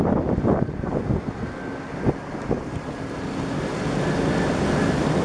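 Water splashing and churning around the front tyre of a 4x4 SUV driving through a shallow river, with the engine running underneath and wind buffeting the microphone.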